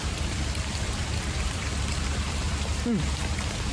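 Steady rain falling around the microphone, an even hiss with scattered drops pattering close by.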